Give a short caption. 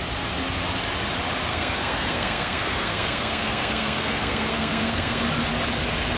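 Steady, even rushing noise of outdoor city ambience.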